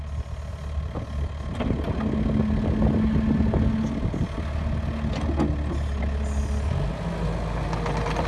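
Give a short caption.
Kubota SVL75 compact track loader's diesel engine running steadily as the machine drives on its rubber tracks.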